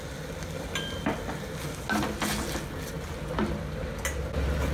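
Chopped spinach sizzling faintly as it sautés in a clay pot on the stove, with a few light clicks and knocks.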